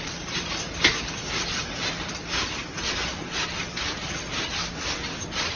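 A mini-trampoline rebounder creaking and thudding rhythmically under steady bouncing, about two bounces a second, with one sharper knock about a second in.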